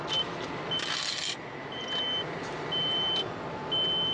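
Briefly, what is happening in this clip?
Ticket vending machine beeping.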